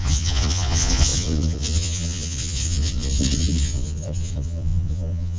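Steady wind rumble on the microphone. About a quarter second in, a second and a half of crackling splash noise begins, fading into a thinner hiss, as a hooked fish thrashes at the surface beside the kayak.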